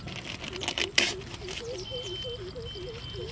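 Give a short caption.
Plastic label being peeled and torn off a 2.25-litre Coca-Cola PET bottle: light crinkling and scratching.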